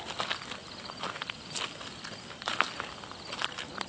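Footsteps on a gravel path: an irregular series of short crunches and scuffs of shoes and small paws on loose stones.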